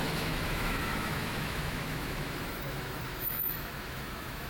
wugu, New Taipei City - Traffic noise
in front of the store, The sound of the store automatic doors, The sound of cars coming and going, Binaural recordings